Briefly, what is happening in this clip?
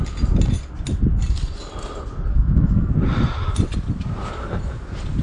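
Climbing gear clinking and rope rustling as a lead climber moves up sandstone and clips the rope into a quickdraw, with scattered sharp clicks of carabiners and hardware. Low rumbling surges of wind on the microphone come and go throughout.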